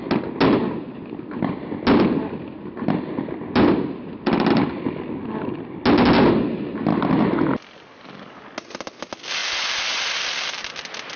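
Pyrostar Fantasia firework battery firing: a series of bangs with low rumble, about one every second, stopping abruptly about 7 seconds in. A few sharp crackles and a steady hiss follow.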